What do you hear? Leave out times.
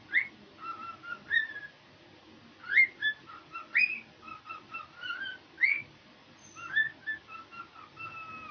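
Cockatiel singing: a long run of short whistled notes, many of them quick upward sweeps, in phrases broken by brief pauses.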